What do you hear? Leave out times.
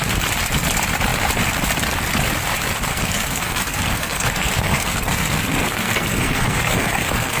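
Steady rush of water and wind at sea, with scattered knocks and slaps as tuna are swung aboard on fishing poles and land on the boat's deck.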